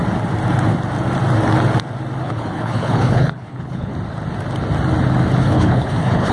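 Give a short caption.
Steady hiss of rain falling on the water, with a boat motor running underneath as a low, even hum.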